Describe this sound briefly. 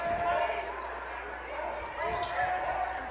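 A basketball being dribbled on a gym floor, single bounces scattered through, under a steady murmur of crowd voices in a large gym.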